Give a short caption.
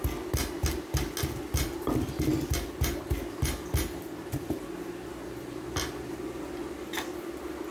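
Wooden pestle pounding boiled unripe bananas in a wooden mortar, mashing them for nilupak.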